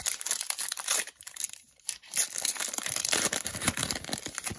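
Plastic wrapper of an Upper Deck hockey card pack being torn open and crinkled in the hands: a dense crackling that dips briefly about two seconds in.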